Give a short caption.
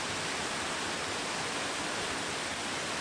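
Duruitoarea waterfall.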